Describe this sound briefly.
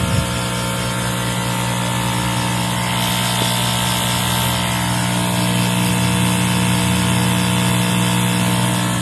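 Steady low electrical hum and buzz from a homemade pure sine wave inverter and its toroidal transformer running.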